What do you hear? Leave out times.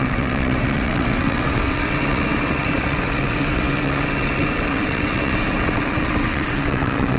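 Yamaha Phazer snowmobile two-stroke twin engine running hard in a go-kart under way. The pitch holds mostly steady.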